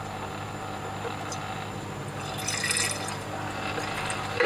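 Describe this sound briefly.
An alcoholic solution being poured from a bottle into the ground-glass neck of a flask.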